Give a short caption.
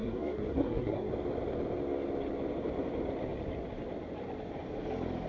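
Small 50cc two-stroke automatic scooter engine running while riding.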